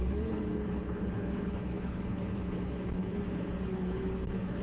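Excavator diesel engine and hydraulics running steadily under working load, heard from inside the cab, with a low hum and steady tones that shift slightly in pitch about half a second in as the boom swings.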